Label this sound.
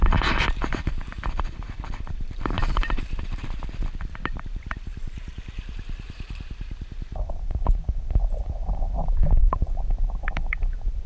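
wind and water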